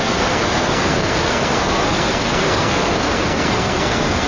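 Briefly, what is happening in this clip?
Steady, even hiss of background noise with no distinct sounds standing out.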